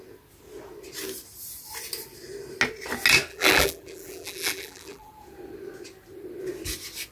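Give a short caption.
Wooden plaques handled on a wooden board.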